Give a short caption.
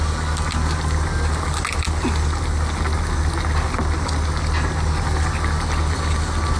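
Someone eating a boiled lobster by hand.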